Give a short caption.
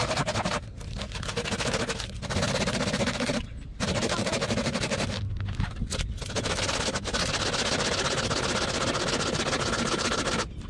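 Hand pruning saw cutting through a birch log: runs of fast rasping strokes, the teeth clicking rapidly through the wood, broken by short pauses.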